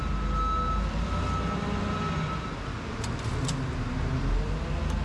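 Motor vehicle engine running with a steady low rumble and a faint steady whine that fades out about halfway through. A few light metallic clicks come in the second half.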